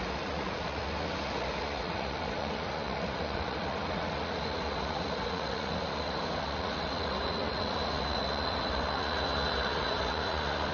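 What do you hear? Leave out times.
Boeing 737-800 jet engine noise during pushback: a steady rumble and hiss.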